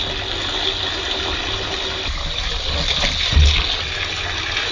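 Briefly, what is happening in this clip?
Shower water spraying steadily into a bathtub, heard through a waterproof camera housing, with a few sharp knocks along the way.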